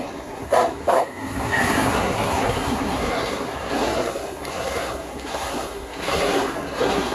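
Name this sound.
train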